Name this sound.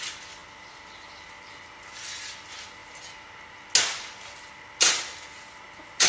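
knocking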